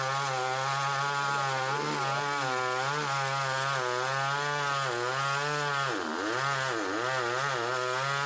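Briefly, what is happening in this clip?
Two-stroke chainsaw running continuously while cutting into a tree trunk.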